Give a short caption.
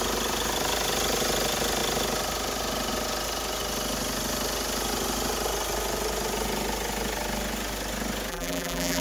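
2007 Kia Sportage's 2.7-litre V6 petrol engine idling steadily, heard with the hood open.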